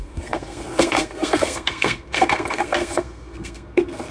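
A low thump about a third of half a second in as the plastic-wrapped rolled canvas is set down on the table, then a run of irregular clicks and crinkles from the cardboard box and plastic packaging being handled.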